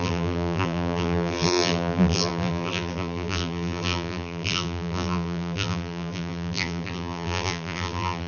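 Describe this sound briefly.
Chewing and biting into a hot dog topped with crunchy shoestring potato sticks: a steady run of small crisp crunches.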